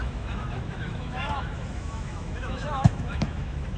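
Football players calling out to each other across the pitch, with the sharp thud of a football being kicked about three seconds in, over a steady low rumble.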